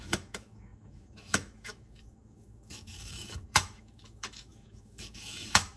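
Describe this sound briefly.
Y-peeler shaving long ribbons off a cucumber over a stainless steel tray: repeated short scraping strokes, each ending in a sharp click, about six in all.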